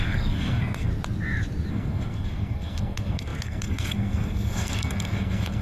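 A lollipop wrapper crinkling and crackling as it is handled and peeled open, a string of sharp crackles that come thickest in the middle and near the end.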